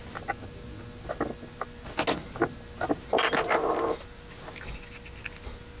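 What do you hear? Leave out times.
Small metallic clicks and knocks of tools handled against a metal instrument case, with several sharp taps.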